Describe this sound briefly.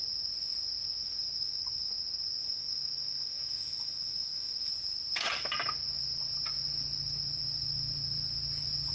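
Continuous high insect drone in a forest, held at one steady pitch, with scattered faint clicks and knocks.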